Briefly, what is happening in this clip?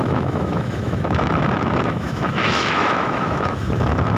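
Wind rushing over the microphone of a moving vehicle.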